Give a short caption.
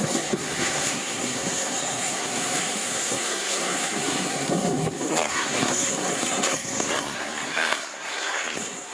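600-size RC helicopter (HobbyKing HK600) in flight.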